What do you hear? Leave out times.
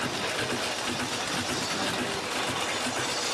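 Steam roller running as it drives slowly: a steady mechanical clatter made of rapid, evenly repeating ticks from the engine's motion.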